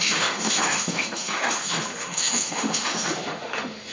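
Weimaraner dogs whimpering, amid a quick run of short scratchy noises that fades a little toward the end.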